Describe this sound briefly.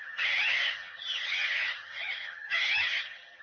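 Gang-gang cockatoo calling over and over.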